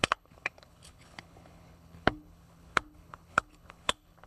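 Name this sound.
knife on wood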